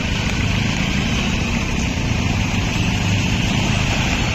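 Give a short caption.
Auto-rickshaw and motorbike engines running steadily at low speed as they pick their way through a potholed road.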